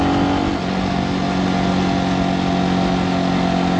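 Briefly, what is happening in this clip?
Brixton Felsberg 250's single-cylinder engine pulling on the road, heard from the rider's seat over wind rush.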